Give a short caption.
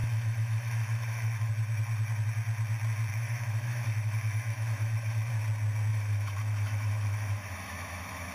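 Drone motors and propellers humming loudly, heard from the camera on the drone.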